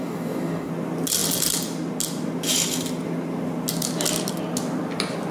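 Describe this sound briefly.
Roasted coffee beans dropped by hand into a hand-crank coffee grinder, clicking and rattling in scattered bunches.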